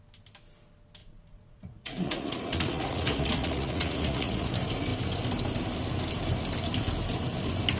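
Dry ice giving a few faint, scattered clicks. Then, about one and a half seconds in, water hits it and it turns into a loud, steady hiss and bubbling with many small pops as the dry ice boils off carbon dioxide fog.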